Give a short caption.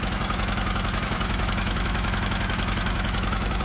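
2013 Harley-Davidson Road Glide Ultra's Twin Cam 103 V-twin being started: two clicks.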